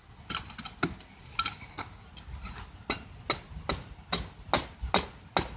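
Axe shaving and chopping the edge of a thin wooden board, whittling it down by hand. Light, irregular scraping cuts at first; from about three seconds in, a steady run of sharp chops a little over two a second, growing louder.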